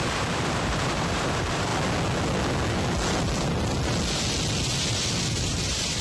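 Explosion blowing up illegal mining equipment: a continuous loud roar that starts abruptly and stays at full level throughout, overloading the recording.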